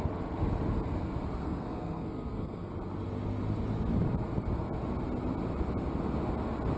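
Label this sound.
car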